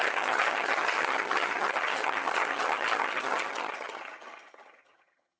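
A small audience applauding, the clapping fading out about three and a half seconds in.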